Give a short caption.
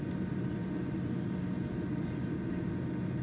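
Steady cabin noise inside a Boeing 737-800 in flight: the low drone of its CFM56 engines and rushing airflow over the fuselage.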